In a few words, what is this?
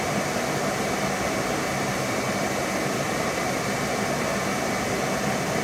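furnace blower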